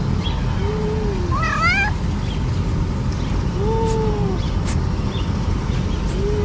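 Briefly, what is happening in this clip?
Stray domestic cats meowing.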